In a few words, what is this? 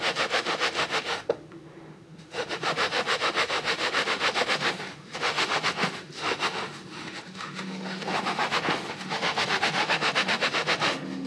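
soap lathering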